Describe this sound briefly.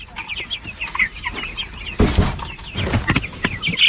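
A flock of 22-day-old native chicks peeping and clucking, with many short high calls overlapping throughout.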